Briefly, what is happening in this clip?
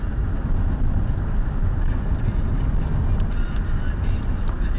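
Steady low rumble of a car driving on a wet road in rain, heard inside the cabin, with a few faint ticks over it.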